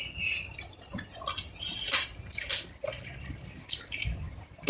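Several faint, short clicks and soft squishes of a wooden spoon stirring banana slices and pomegranate arils in a bowl.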